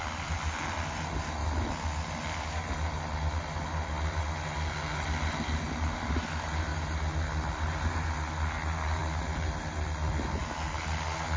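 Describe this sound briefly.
X1400 industrial multirotor drone hovering, its motors and propellers running with a steady low hum that holds an even pitch and level throughout.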